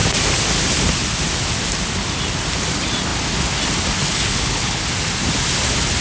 Wind in summer reeds beside the water filled quarry pit, New Romney, UK - Wind in summer reeds beside the water filled quarry pit
In the late July the reeds are green and their sound in wind has a lovely softness. As they dry through the autumn and winter it becomes more brittle and hard. The occasional churring in this recording is probably a reed warbler. 26/07/2021
England, United Kingdom, 26 July